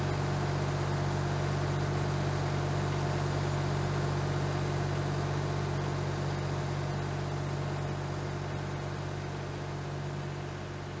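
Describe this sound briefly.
Bad Boy 4035 compact tractor's diesel engine running steadily, driving a PTO stump grinder.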